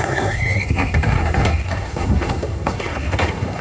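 A door's hinge squeaking in one long, slowly rising squeal as the door is pushed open, followed by a few light knocks.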